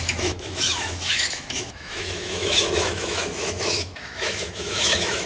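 A flat file in a ski-edge tuning jig scraping along the steel rails of a worn 32-inch Stihl chainsaw bar in repeated strokes, biting into the metal as it flattens the rails to an even plane.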